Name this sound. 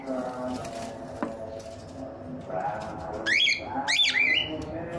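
cockatiel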